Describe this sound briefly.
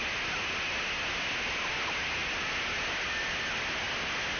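Water pouring over a check dam: a loud, steady rushing with no break.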